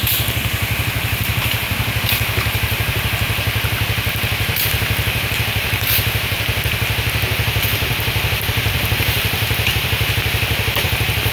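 A nearby vehicle engine idling with a steady, fast low pulse, over a light hiss, with a few sharp knocks every couple of seconds.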